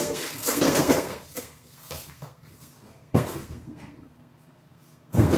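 Rustling and handling noise from something being handled and opened, fading after about a second and a half. A sudden knock comes about three seconds in, and another loud burst of rustling comes near the end.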